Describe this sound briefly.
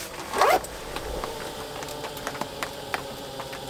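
Hot water poured in a thin stream from a small aluminium kettle into a paper drip-coffee bag hung on a metal mug.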